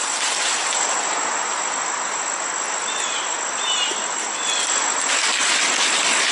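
Steady high-pitched insect chirring, with a few faint short chirps in the middle and a slightly louder rustling texture over the last couple of seconds.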